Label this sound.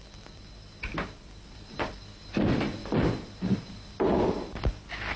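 footsteps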